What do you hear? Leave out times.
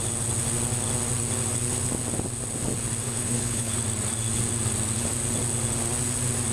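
A multirotor's electric motors and 15x5.5 propellers drone steadily, close to the onboard camera, with a high whine above the hum. The hum's pitch and strength shift a few times as the motors change speed.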